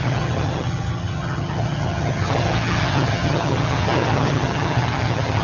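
Steady beach ambience: a constant low hum under an even wash of surf and wind.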